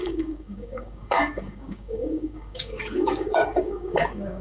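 Ground coconut paste and a little rinse water going from a mixer jar into an aluminium pot of cut vegetables: soft wet squelching and dripping, with a few sharp knocks of the jar or spoon on the pot.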